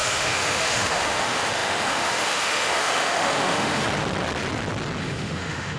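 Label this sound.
jet engine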